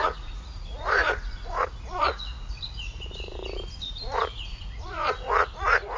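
A series of short animal calls repeating roughly once or twice a second, over a steady low hum.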